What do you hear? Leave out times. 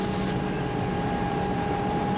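Metro suburban electric train passing close by, with a loud rumble of wheels on the rails under several steady whining tones.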